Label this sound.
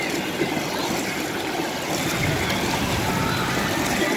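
water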